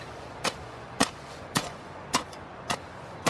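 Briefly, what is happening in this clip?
Rhythmic chopping with a hand tool while weeding.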